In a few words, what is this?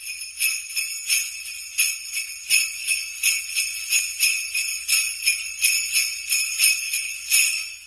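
sleigh bells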